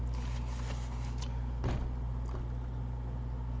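A steady low hum, with a single sharp knock a little under two seconds in.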